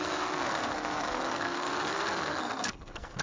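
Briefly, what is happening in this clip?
Radio-controlled aircraft's motor and propellers heard from the onboard camera, a steady whine over a rushing hiss, its pitch rising and falling with the throttle.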